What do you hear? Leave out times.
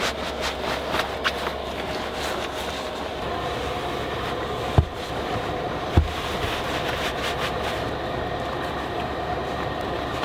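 A vehicle moving with a steady rumble of running noise.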